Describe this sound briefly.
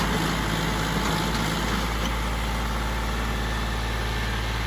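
A John Deere tractor's diesel engine running steadily under load as it pulls a loaded trailer through soft mud.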